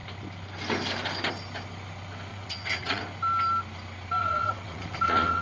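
Reversing alarm beeping three times, a steady beep a little under a second apart, starting past the middle, over an engine idling with a low hum. Before the beeps, two short clattering knocks, about a second in and near three seconds.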